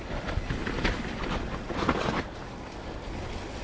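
Mountain bike rolling down a wet, muddy dirt trail: tyre noise over the dirt and roots with irregular rattles and knocks from the bike.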